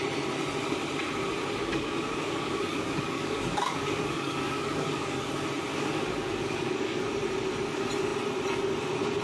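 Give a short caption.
Komatsu PC71 hydraulic excavator's diesel engine running steadily under working load while the machine pushes soil with its dozer blade.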